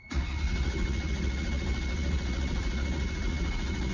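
Starter motor cranking a Toyota 2GR-FE V6 that turns over without firing, because its fuel and ignition relays are pulled: a dry crank to build oil pressure before the first start. The cranking begins just after the start and runs at a steady, fast pace.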